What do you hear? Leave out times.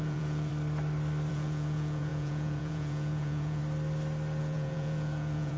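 Motorboat engine running steadily.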